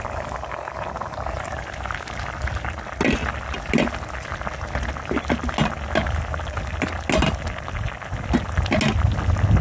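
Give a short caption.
Fish-head stew simmering in a steel wok over a wood fire, the broth bubbling steadily.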